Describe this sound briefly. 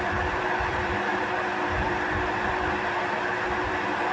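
Steady mechanical hum and hiss of room noise, with a faint, uneven low rumble underneath.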